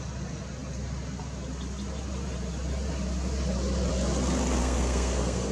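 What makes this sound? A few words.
engine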